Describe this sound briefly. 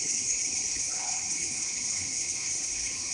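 Felt-tip marker drawing on a whiteboard, with a few faint short squeaks over a steady high-pitched hiss.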